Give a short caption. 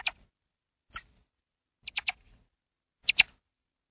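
Mouse squeaking: short, high-pitched squeaks.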